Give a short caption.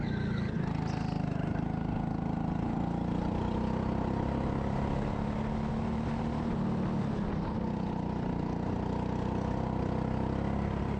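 Go-kart's small petrol engine running close under the driver, its pitch rising and falling as the throttle is opened and eased through the corners.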